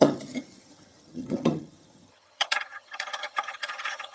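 A tapered wooden table leg being screwed by hand into an angled metal leg plate on a wooden base. There are two knocks as the leg's threaded end is set into the plate, then, from a little past halfway, rapid, irregular metallic clicking as the threads turn in the plate.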